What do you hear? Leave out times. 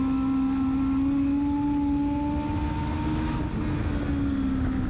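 Legend race car's Yamaha four-cylinder motorcycle engine running hard, heard from inside the cockpit.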